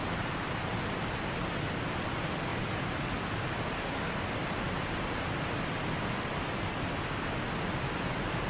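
Steady rushing noise of water spray from a park fountain, even and unbroken.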